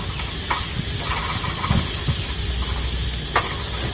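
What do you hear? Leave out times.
Metal tongs clicking now and then against a wire grill rack as quail and pork skin are turned over charcoal. Chickens cluck at times in the background.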